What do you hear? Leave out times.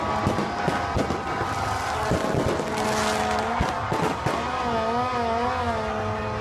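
Fireworks bursting overhead with repeated sharp bangs and crackling.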